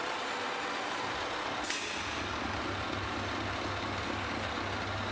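Scania R560's V8 diesel engine idling through its straight side exhaust pipe: a low, even rumble that comes in about a second in, with a sharp click just after.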